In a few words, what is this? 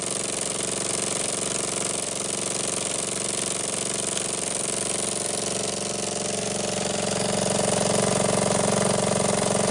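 steam engine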